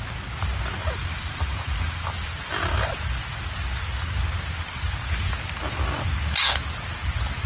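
A red-breasted parakeet gives one short, harsh squawk about six seconds in, with a fainter call about two and a half seconds in. A low steady rumble runs underneath.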